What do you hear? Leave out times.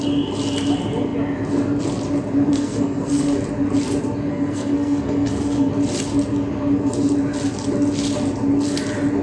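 Fingers mixing cooked rice with red spinach fry on a plate, giving many small wet clicks and squishes. Under them runs a steady low hum with a rushing hiss.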